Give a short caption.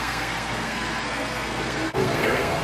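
Steady rushing and splashing of water from the pool's bowl fountains pouring into the pool.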